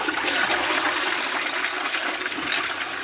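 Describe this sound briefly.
Toilet flushing: a rush of water that starts suddenly and runs steadily.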